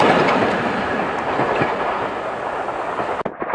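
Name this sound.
steam train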